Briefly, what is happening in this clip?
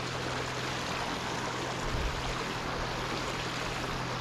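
Shallow river water running steadily over the rocks, with a low steady hum underneath.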